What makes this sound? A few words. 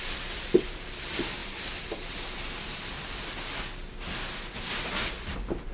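plastic rustling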